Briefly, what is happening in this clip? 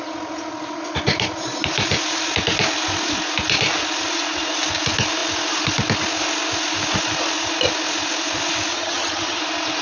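Hammer striking a chisel cutting into a block of ebony held in a bench vise.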